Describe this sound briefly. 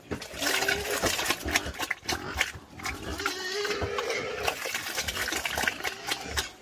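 A sow slurping and smacking wet slop from a basin, with quick wet clicks of her mouth throughout.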